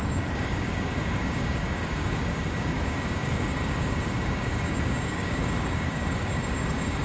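Trane XC95M modulating gas furnace running steadily at high fire on LP gas, a constant rumbling noise of burner and fans with a faint steady high tone over it.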